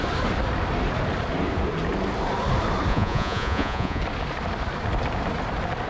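Riding a dirt bike around a motocross track: a steady rush of wind and tyre noise on the rider's microphone, easing slightly near the end.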